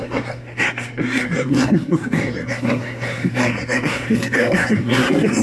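Several men laughing and chuckling, with short bits of voice, over a steady low hum.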